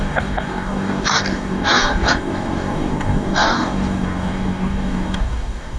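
Parked sportbike's engine idling with a steady low hum, then switched off about five and a half seconds in, leaving it quiet. A few short clicks and rustles of handling sound over the idle in the first four seconds.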